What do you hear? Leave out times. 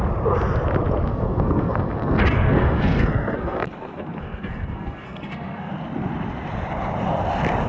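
Breaking surf and rushing water close to a GoPro's microphone, with wind buffeting and sharp splashes hitting the camera.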